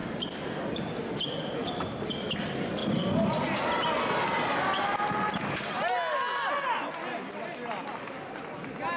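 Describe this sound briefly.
Arena sound during a foil fencing bout: fencers' shoes thudding and squeaking on the piste, with voices and shouts echoing through a large hall.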